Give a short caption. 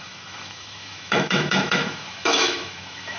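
Mustard greens and sweet corn sizzling softly in a kadhai.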